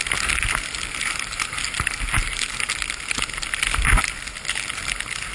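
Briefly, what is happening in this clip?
A steady hiss of a rider sliding over snow.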